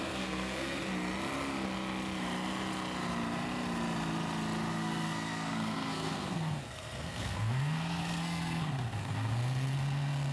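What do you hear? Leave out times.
572 cubic-inch big-block Chevy V8 of a mud truck running hard under load.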